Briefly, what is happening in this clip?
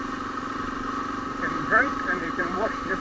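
Suzuki DR650's single-cylinder engine running at a steady speed on a gravel road.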